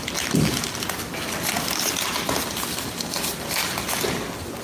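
Foil-wrapped baseball card packs crinkling and rustling faintly as a stack of them is handled and squared up, with a few light taps.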